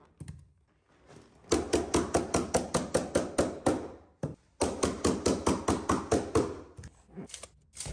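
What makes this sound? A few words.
stapler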